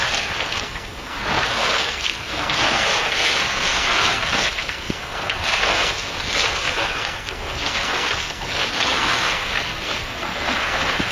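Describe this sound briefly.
Wind on the microphone mixed with water rushing and splashing along a Ranger 23 sailboat's hull under sail, the noise rising and falling in uneven surges.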